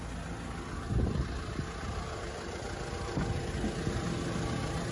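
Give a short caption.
Hyundai Porter II truck's common-rail diesel (CRDi) engine idling steadily, with a few sharp knocks.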